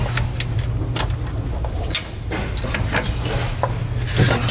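Small clicks and rubbing of a brake pad wear sensor wire and its rubber grommets being handled and fed over the axle, with one sharp click about two seconds in, over a steady low hum.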